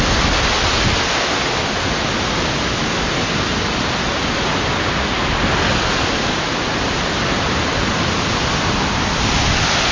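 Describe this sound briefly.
Steady rush of Narada Falls heard close up, a continuous wash of falling water with a low rumble underneath.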